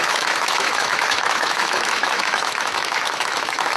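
Crowd applauding, many hands clapping at once in a dense, steady patter.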